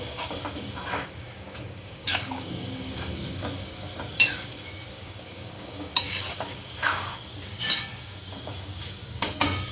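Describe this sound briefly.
Steel spoon stirring a wet vegetable bhaji in a metal kadhai, just after water has been added, with irregular clinks and scrapes of the spoon against the pan.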